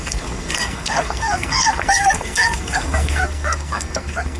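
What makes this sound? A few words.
puppy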